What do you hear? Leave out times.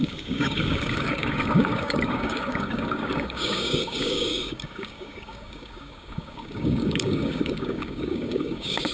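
Scuba diver breathing through a regulator underwater: a short hiss on each inhale.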